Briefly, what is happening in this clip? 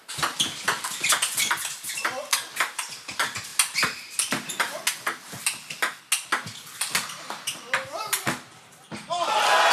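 Table tennis ball clicking off bats and table in fast doubles rallies, two spells of quick irregular hits.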